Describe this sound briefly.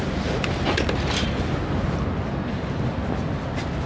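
Wind rushing over a body-worn camera and tyre noise from an electric bike ridden along a road.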